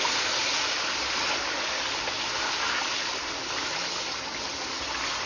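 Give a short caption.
Chicken pieces frying in a wok in oil and their own watery juices: a steady dense sizzle and bubbling while a wooden spatula turns them. The juices have not yet cooked off, so the chicken is still stewing rather than browning.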